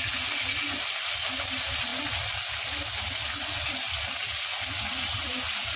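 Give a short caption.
Fish steaks sizzling steadily as they shallow-fry in hot oil in an iron kadai.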